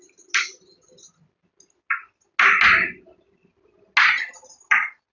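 Chalk writing on a chalkboard: about six short strokes and taps at irregular intervals.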